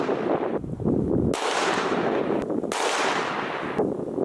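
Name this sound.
handgun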